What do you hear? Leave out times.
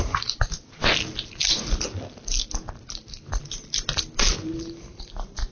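Hands scooping and pressing a wet lump crab-meat mixture into a cake: irregular soft squelches and crackles, with a few sharper clicks.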